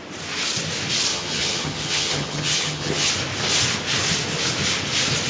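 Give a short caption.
Sumo practice bouts.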